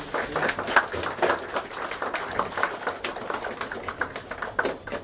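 Camera shutters clicking in a rapid, irregular run as the book is held up for photographs.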